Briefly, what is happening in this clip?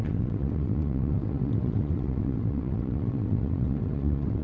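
Steady cabin noise of a Boeing 737-700 on final approach: a deep, even drone of its CFM56 jet engines and the rush of air past the fuselage, heard from inside the cabin.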